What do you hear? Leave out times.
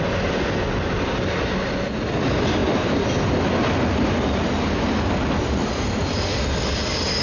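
CN freight train of loaded hopper cars rolling past in a steady rumble of wheels on rail.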